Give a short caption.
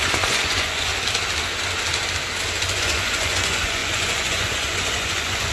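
Märklin 37379 HO-scale Class 101 electric model locomotive pulling a train of coaches around ballasted three-rail track.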